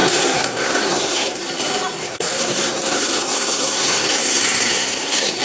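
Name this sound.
band saw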